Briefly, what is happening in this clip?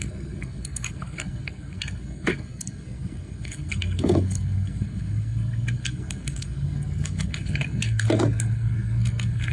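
Clear glycerin soap being sliced with a thin utility-knife blade.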